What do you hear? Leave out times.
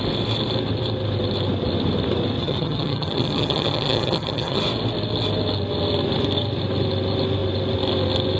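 Dinli Centhor 800 EFI quad's engine running steadily under light, varying throttle, its pitch rising and falling gently, with a steady high whine alongside.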